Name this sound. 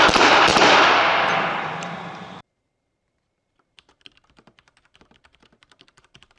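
rifle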